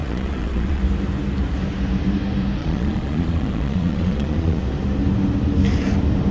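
2012 Suzuki SX4's 2.0-litre four-cylinder engine idling steadily, getting louder as the exhaust at the rear is approached.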